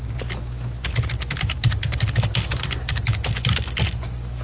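Typing on a computer keyboard: quick, irregular runs of key clicks as a web address is entered, with a few sharper clicks among them, over a steady low hum.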